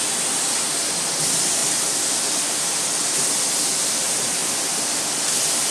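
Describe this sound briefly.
Peach halves sizzling on a hot gas grill grate, a steady hiss that swells a little as more halves go down. It is the sizzle of a properly hot grill searing the fruit.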